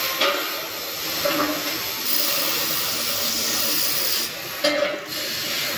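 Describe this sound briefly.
Electric arc welding on a steel beam: a steady hissing crackle.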